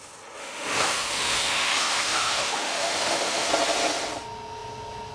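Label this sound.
rocket motor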